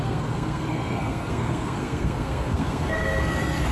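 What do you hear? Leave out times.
N700S Shinkansen passing through at speed on the through track.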